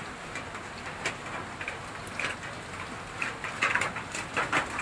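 Rain falling steadily, with scattered drop ticks that grow denser about three and a half seconds in.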